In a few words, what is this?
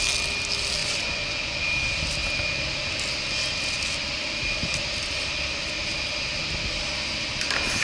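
motor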